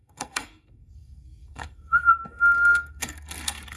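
A single steady whistle note lasting about a second, standing in for the toy engine's whistle as it sets off. Scattered plastic clicks come before it, and the clicks and rattles of toy trains being handled follow it.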